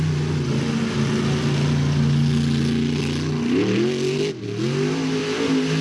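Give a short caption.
Mega truck engines revving hard through a mud pit, the engine note repeatedly climbing and dropping back.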